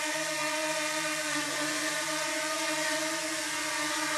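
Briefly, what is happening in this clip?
DJI Mini 2 quadcopter's propellers running, a steady even buzzing whine that holds its pitch.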